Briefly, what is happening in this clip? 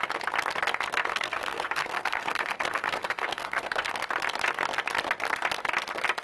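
A large crowd clapping, dense and steady throughout with no let-up.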